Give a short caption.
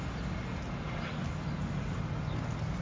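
Steady outdoor background noise: a low hum under an even hiss, with a few faint ticks.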